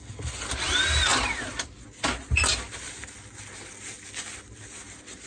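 Handling noise from the parts of a dismantled Makita rotary hammer on a workbench: a short scrape about half a second in and a few sharp knocks between one and two and a half seconds in, then only faint background.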